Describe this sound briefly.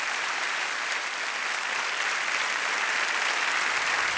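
A large audience in a theatre hall applauding steadily.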